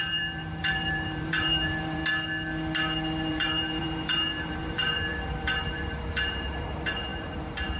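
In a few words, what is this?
train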